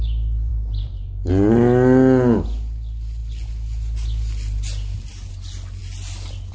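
A cow moos once, a single call of about a second that rises and then falls in pitch, over a steady low hum. Faint rustling of straw follows.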